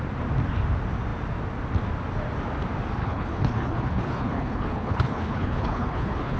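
Steady low rumble of road traffic on the overpass above. Three sharp smacks of a volleyball being struck come about a second and a half apart in the second half.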